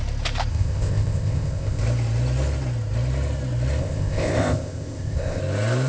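Lifted Jeep Cherokee's engine pulling under load on a rock climb: first held at fairly steady revs, then revved up and back down three times in quick bursts as the throttle is worked. A single sharp knock comes about half a second in.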